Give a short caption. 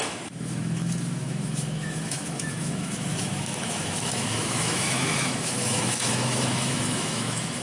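A whole coconut struck hard against a stone rod to crack its shell: sharp knocks.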